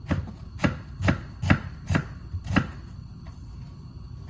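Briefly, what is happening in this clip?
Kitchen knife chopping on a cutting board: a quick run of about eight strokes.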